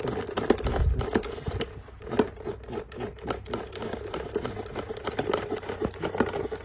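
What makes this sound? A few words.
sprinkler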